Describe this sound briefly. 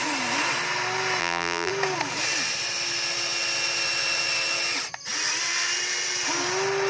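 Electric motors of a Huina remote-control excavator whining as the boom, arm and bucket move, the pitch stepping and gliding up and down as each motor starts and stops, with a few short breaks.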